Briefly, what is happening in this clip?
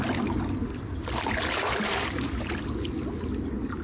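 Water splashing and sloshing as a hooked common carp thrashes at the surface and is drawn into a landing net.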